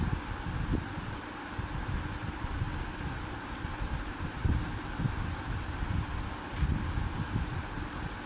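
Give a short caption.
Moving air buffeting the microphone: an uneven, gusting low rumble over a faint steady hum.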